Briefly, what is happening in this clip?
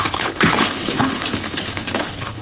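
Blocks of homemade gym chalk crushed and crumbled by hand into powder: dry crunching and crackling with many sharp snaps as the blocks break.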